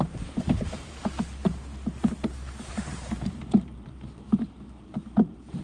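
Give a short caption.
Irregular light knocks and clicks of hands handling fish and tackle in a small boat.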